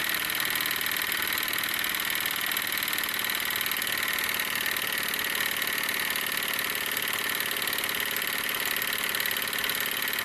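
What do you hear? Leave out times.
Wilesco D-18 tabletop steam engine running steadily under steam, a continuous mechanical chuffing and clatter.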